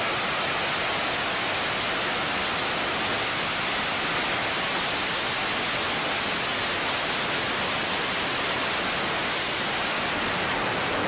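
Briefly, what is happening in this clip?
Large bang fai, a Thai homemade black-powder rocket, firing from its launch tower.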